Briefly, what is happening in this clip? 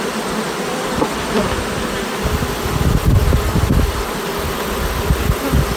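Swarm of honey bees buzzing steadily around opened hives, with a few short knocks from wooden hive boxes being handled.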